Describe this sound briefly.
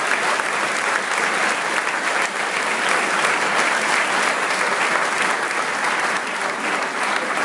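Large audience applauding steadily, a dense clatter of many hands clapping.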